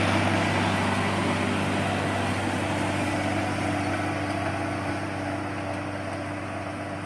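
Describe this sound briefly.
John Deere 6620 tractor's six-cylinder diesel engine running steadily under load while pulling a three-furrow plough through the soil.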